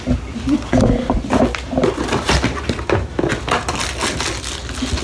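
Rustling and crinkling of unboxing packaging being handled, with scattered clicks and a single thump about a second in.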